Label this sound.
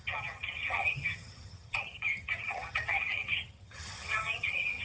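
phone speaker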